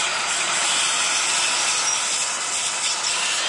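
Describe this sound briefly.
CNC milling machine running steadily as it drills into an induction-hardened lathe bedway.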